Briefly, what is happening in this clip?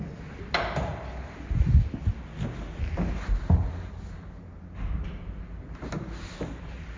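Asea Graham traction elevator modernised by Kone: a scatter of clicks and knocks.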